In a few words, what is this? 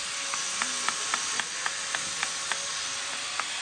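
ice chisel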